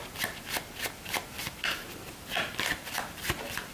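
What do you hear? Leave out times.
Board-game cards and small game pieces handled on a tabletop.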